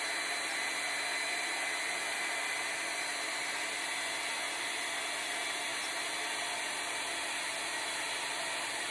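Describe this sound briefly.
Revlon handheld hair dryer running steadily, blowing air onto wet paint to dry it.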